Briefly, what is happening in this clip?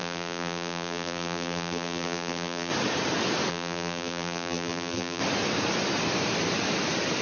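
Rushing muddy floodwater of a swollen river.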